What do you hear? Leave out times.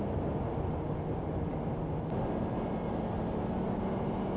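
Polaris two-stroke snowmobile engine running steadily at trail-cruising speed, heard from the rider's seat with a rush of wind over the microphone.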